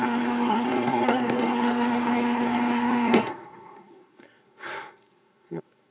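Benchtop drill press running steadily with a twist bit drilling into an aluminum block; the motor hum cuts off abruptly about three seconds in. A brief rustle and a single click follow.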